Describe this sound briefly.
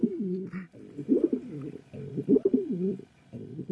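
Domestic pigeon cooing.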